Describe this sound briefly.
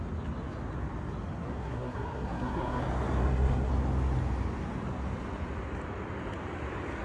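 Steady outdoor street noise from traffic at night.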